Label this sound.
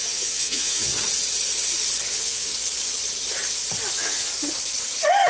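water tap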